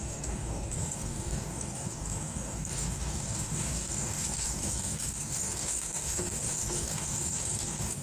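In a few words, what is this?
frying food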